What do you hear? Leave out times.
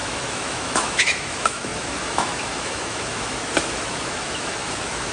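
Pickleball rally.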